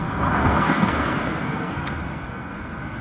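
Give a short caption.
Hard plastic wheels of a Little Tikes Cozy Coupe ride-on car rolling and rattling over a tarmac path, with many sharp clicks and knocks from the plastic body. The rolling gets louder in a few stretches as the car picks up speed.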